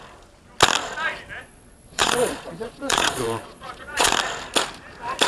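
Airsoft rifle firing single shots: about seven sharp cracks, spaced unevenly about a second apart.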